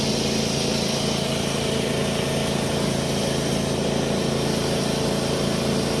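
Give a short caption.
An engine running steadily.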